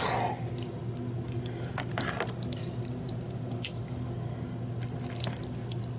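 Metal spoon scooping thick, creamy chicken pot pie filling and dropping it into a casserole dish: wet squishing at the start, then a few light clicks of the spoon against the dish. A steady low hum runs underneath.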